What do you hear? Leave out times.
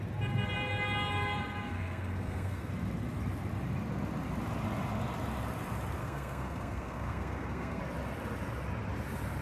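City street traffic running steadily.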